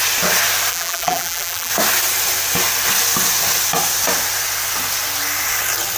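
Minced chicken sizzling in a non-stick frying pan while a plastic spatula stirs it, with sharp taps and scrapes of the spatula against the pan. The stirring stops about four seconds in, leaving only the steady sizzle.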